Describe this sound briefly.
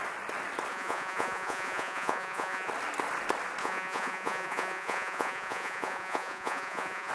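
Concert audience applauding: many hands clapping in a steady, dense patter.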